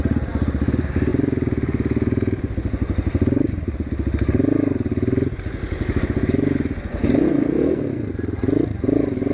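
Asian Beast 250 dirt bike engine running with a loud exhaust at low road speed. Its pitch rises and falls several times with the throttle over a steady pulsing beat.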